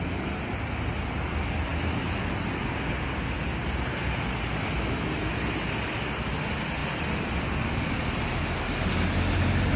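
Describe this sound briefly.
Road traffic going past a crosswalk.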